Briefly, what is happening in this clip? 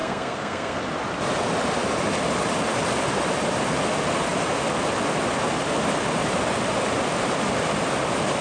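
Steady rush of whitewater pouring through an artificial canoe slalom course.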